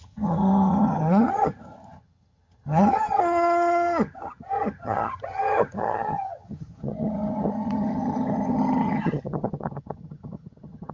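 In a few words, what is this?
bull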